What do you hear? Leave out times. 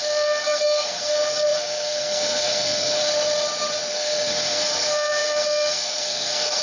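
CNC router spindle whining at a steady pitch while its bit carves relief patterns into a wooden door panel. A hiss of cutting wood swells and fades as the bit moves through the cuts.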